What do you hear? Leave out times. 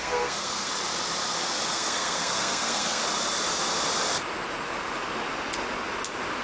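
Busy city street traffic: cars and scooters running.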